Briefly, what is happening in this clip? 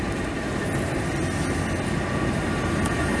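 GWR steam tank locomotive rolling slowly past at close range, bunker first: a steady low rumble of wheels on track that grows slightly louder as it nears.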